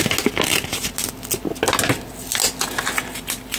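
Paper stickers being handled: irregular soft rustles and light taps as a burlap-print box sticker is peeled and pressed onto a planner page, stopping near the end.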